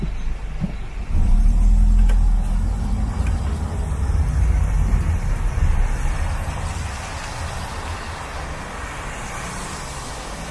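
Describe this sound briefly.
City road traffic on a wet street: vehicle engines running under a steady hiss of tyres on the wet road.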